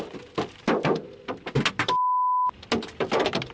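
Large hailstones, close to baseball size, pounding the vehicle's body and roof in rapid, irregular knocks. About two seconds in, a half-second beep tone sounds while all other sound cuts out.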